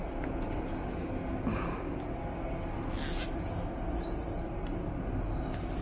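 Tarot cards being dealt and slid across a wooden tabletop: a few soft swishes of card on wood.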